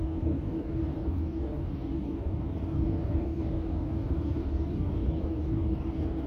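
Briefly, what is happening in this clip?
Steady rumble of a Metrolink passenger train rolling along the line, heard from inside the coach, with a constant low droning hum.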